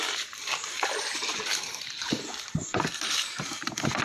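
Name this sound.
handling noise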